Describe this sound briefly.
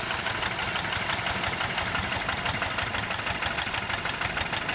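Yanmar single-cylinder diesel engine of a two-wheel hand tractor running steadily under load while it pulls a plow through wet paddy soil, with a fast, even beat.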